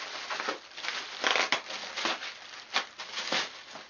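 Plastic bubble wrap crinkling and crackling as hands pull it open and slide a boxed camera out of it, with many sharp crackles.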